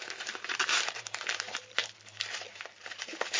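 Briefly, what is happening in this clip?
Yellow bubble-lined mailing envelope crinkling and tearing as it is worked open by hand, in a dense, continuous run of crackles.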